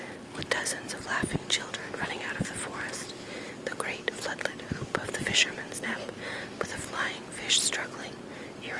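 A person whispering, reading a book passage aloud in a continuous, breathy voice with sharp hissing consonants.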